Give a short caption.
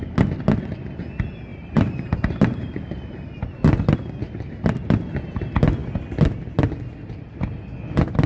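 Fireworks display.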